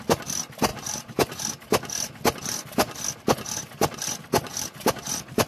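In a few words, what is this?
stationary engine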